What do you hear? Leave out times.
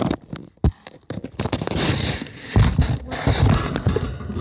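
Irregular crackling and rustling with many sharp clicks: handling noise from a camera being moved along and against the bars of a metal wire hamster cage.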